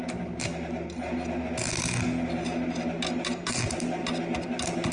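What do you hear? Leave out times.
Stick welding with a standard E7018 electrode on an old AC buzz-box welder: a steady transformer hum.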